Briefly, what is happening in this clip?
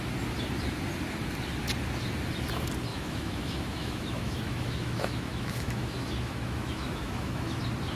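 Steady outdoor background noise with a constant low hum, broken by a few scattered short clicks and faint chirps.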